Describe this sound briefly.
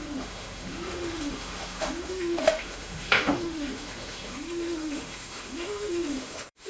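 Water running in the background, broken by several sharp knocks.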